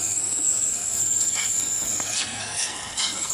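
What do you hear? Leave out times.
Steam-powered motorcycle pulling away.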